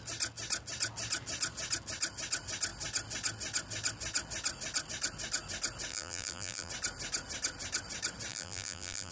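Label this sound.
servo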